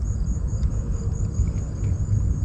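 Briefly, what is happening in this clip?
Insects chirping in a steady, evenly pulsing high trill.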